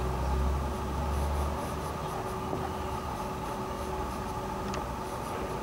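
A bristle brush scratching and rubbing oil paint onto a stretched canvas in short strokes, faint, over a steady electrical hum. Two light clicks about two-and-a-half seconds in and again near the end.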